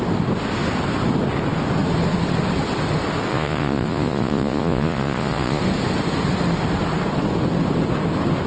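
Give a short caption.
Steady, loud rush of airflow buffeting the microphone of a hang glider in flight.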